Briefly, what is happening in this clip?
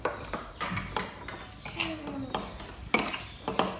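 Metal spoon clinking and scraping against ceramic bowls as fried rice is scooped, in sharp irregular clinks.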